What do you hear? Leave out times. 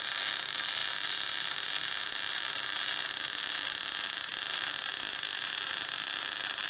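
A forklift's engine runs steadily.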